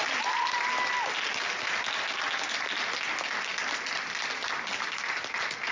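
A large audience applauding, loudest at first and slowly tapering off. A brief high-pitched tone rises over the clapping in about the first second.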